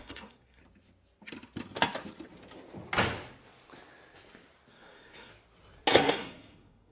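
Hand tools being handled and set down: a series of separate clunks and rattles with quiet gaps between, the loudest about five and a half seconds in and again near the end.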